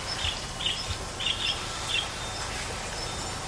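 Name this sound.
chirping animal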